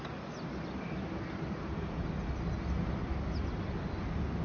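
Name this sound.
bird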